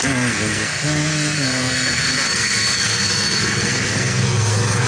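A steady motor drone with a low hum that shifts pitch now and then, after a brief loud burst of noise at the very start.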